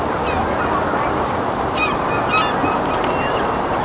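Geese honking faintly: a few short calls about halfway through, over a steady low background hiss.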